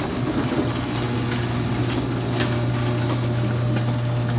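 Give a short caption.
Chain-drive garage door opener running steadily as it lowers the door: an even low motor hum with the chain and trolley travelling along the rail.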